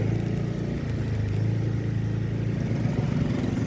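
Small motorcycle engine running steadily under way on a rough dirt road, its revs wavering a little higher near the end.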